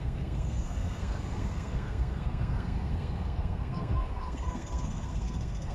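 Outdoor park ambience: a steady low rumble with faint bird calls over it, a short run of soft notes a little past the middle and a fast high trill about four and a half seconds in.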